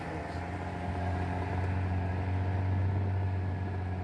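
Boat's outboard motor running steadily under way, a constant low hum.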